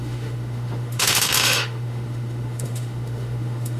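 Small loose steel parts rattling briefly against each other a little over a second in, followed by a few light clicks: the pawls and springs of a Borg-Warner T90 synchronizer hub being handled and fitted.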